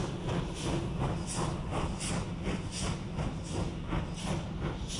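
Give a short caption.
Steam locomotive working a passenger train.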